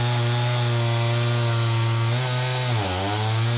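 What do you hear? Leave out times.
Stihl 041AV 61cc two-stroke chainsaw cutting through a log at full throttle.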